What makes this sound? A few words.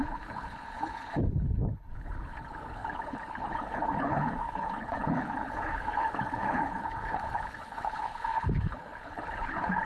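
water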